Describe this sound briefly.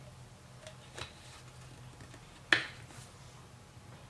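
Kitchen handling knocks and clatters.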